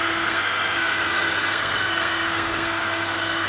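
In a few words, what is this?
hair dryer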